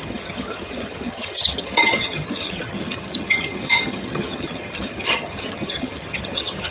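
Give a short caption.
A soup spoon and chopsticks clinking and tapping against a ceramic bowl of noodle soup while eating, in irregular light clinks, some ringing briefly.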